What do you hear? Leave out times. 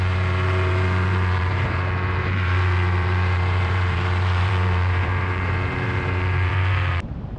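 Paramotor engine and propeller running at a steady throttle in flight, one even drone.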